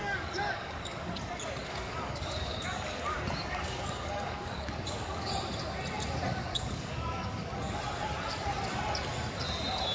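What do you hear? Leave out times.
Game noise in a large, echoing hall: a basketball bouncing on the hardwood court, sneakers squeaking, and a steady babble of voices from players and spectators.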